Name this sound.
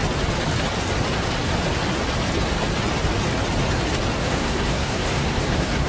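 rain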